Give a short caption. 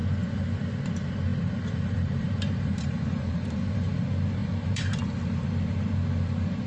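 Steady low rumble of a gas stove at work, with a few light clicks of a metal ladle against an enamelled cast-iron pot.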